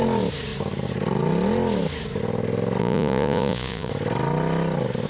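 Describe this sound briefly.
Rock bouncer buggy's engine running at steady high revs.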